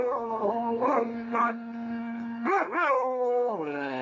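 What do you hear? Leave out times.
A dog howling in a run of short rising-and-falling howls, over a steady held tone that steps slowly from one note to the next, like an instrument playing a slow tune that the dog is howling along to.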